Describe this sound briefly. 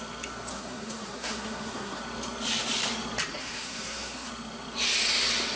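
Handling noise from a work mat and the opened plastic GPS housing being shifted on a desk.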